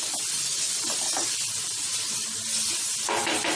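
Spinach curry sizzling in a non-stick pan while a wooden spatula stirs it. Near the end there are about five quick knocks as the spatula strikes the pan.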